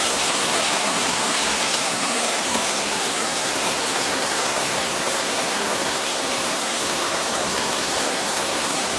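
Mountain creek rushing and splashing steadily down a granite cascade: a loud, even hiss of falling white water.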